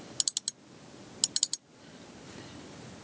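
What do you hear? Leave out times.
Computer mouse clicking.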